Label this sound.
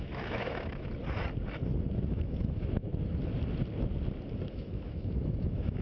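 wind noise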